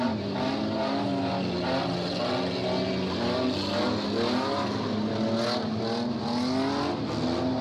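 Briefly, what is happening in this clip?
Several demolition derby car engines revving up and down at once, their pitches rising and falling over one another.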